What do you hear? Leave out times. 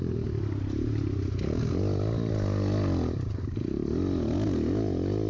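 Small single-cylinder four-stroke pit bike engine (Kawasaki KLX) revving up and down through tight dirt turns.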